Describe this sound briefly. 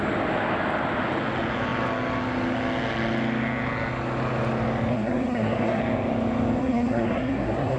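Propeller aircraft engine running steadily.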